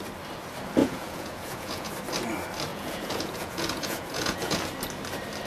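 A cloth rag rubbed back and forth over a clear plastic boat curtain, working polish in to lift oxidation: a steady run of rubbing and wiping strokes. A brief bump about a second in.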